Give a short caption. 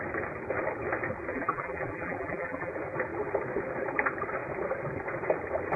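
Shallow spring water trickling over rocks and leaf litter, a faint, steady babble.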